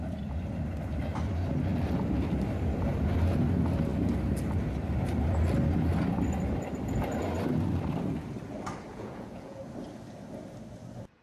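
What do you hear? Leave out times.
Tram running on rails.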